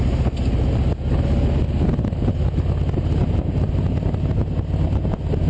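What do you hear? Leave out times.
Kawasaki Vulcan Voyager VN1700's V-twin engine running steadily at cruising speed, heard from the bike itself, with a faint whine that rises and falls as the speed changes.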